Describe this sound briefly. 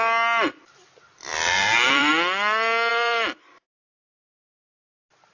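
Cow mooing.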